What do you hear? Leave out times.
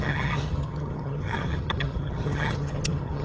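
Wind rumbling on the microphone over water lapping against a kayak hull.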